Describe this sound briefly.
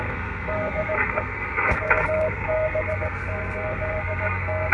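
Morse code (CW) from an HF transceiver's speaker: a single steady tone keyed in dots and dashes over band hiss.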